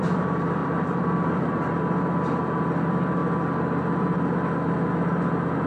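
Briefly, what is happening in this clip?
Steady running noise of the Tango Aomatsu diesel railcar heard inside the cabin as it travels at an even pace: a constant drone with a thin whine, and a few faint ticks.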